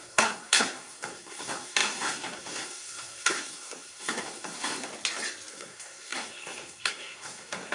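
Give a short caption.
Metal spoon scraping and knocking irregularly against a steel pot as cooked rice is stirred and fried in ghee, over a faint sizzle.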